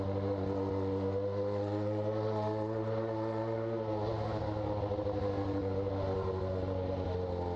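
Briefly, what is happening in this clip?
Yamaha XJ6 inline-four motorcycle engine through a de-baffled exhaust, cruising at a steady engine speed.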